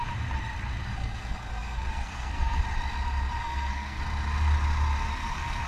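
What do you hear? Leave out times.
Car engine running hard, its revs falling and climbing again several times, over a heavy low rumble.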